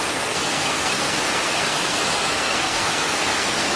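Steady heavy rain pouring down, a loud, even hiss of water that does not let up.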